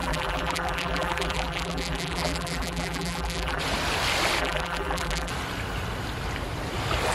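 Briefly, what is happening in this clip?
Slow ujjayi breathing.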